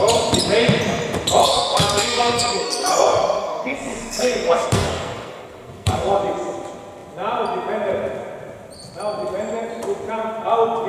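A basketball bouncing on a hardwood gym floor, with repeated bounces through the first half and fewer after. Voices carry throughout, echoing in a large sports hall.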